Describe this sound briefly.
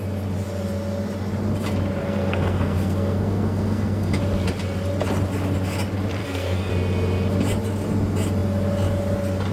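A machine's engine running steadily at an unchanging speed, with scattered short clicks and rattles over it.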